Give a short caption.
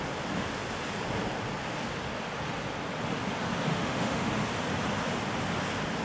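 Sea surf breaking and washing over rocks, a steady rushing that swells and eases.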